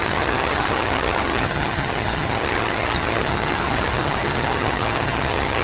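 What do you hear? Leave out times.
Fast-flowing river water rushing and splashing over rocks, a steady continuous wash.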